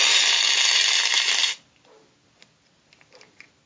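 Aerosol shaving cream can (Barbasol) spraying foam: a loud, even hiss for nearly two seconds that cuts off sharply, followed by a few faint clicks.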